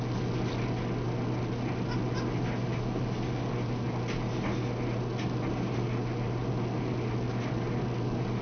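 A steady, loud low hum like a running fan or motor, unchanged throughout, with a few faint clicks.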